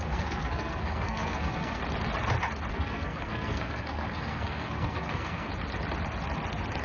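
Fishing boat's engine running steadily under the hiss of water spray, with one sharp thud about two seconds in.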